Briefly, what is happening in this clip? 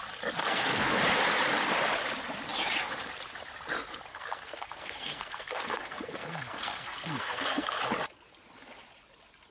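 Water splashing and churning as people thrash and swim in a small pool.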